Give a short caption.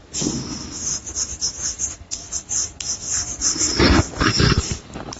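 Chalk writing on a blackboard.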